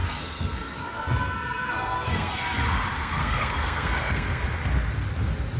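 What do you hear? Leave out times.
A basketball being dribbled and bouncing on the hardwood floor of a large gym during a youth game, with players' footsteps and voices calling out over it in the echoing hall.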